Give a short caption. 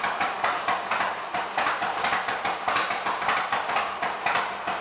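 Harley-Davidson Sportster 883's air-cooled Evolution V-twin running, probably at idle, through aftermarket exhaust pipes. It makes a loud, fast, uneven clatter of exhaust pulses and engine knocks that goes on steadily.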